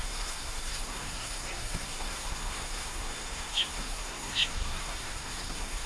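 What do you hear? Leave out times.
Flooded rice-paddy ambience: a steady high insect drone.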